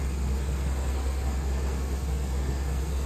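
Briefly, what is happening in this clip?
Steady loud drone of machinery on an airport apron beside a parked airliner.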